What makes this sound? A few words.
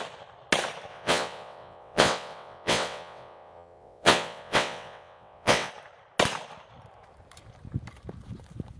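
pistol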